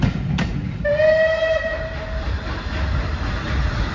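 A steam locomotive whistle sounds once for about a second and a half, starting a little over a second in, over the low rumble of a train on the move. Just before it come two clicks of wheels over rail joints.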